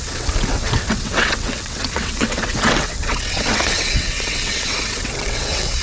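Mountain bike riding over rough, rocky trail: tyres crunching and the bike rattling and knocking irregularly, under a steady low rumble, with one sharp knock about three seconds in.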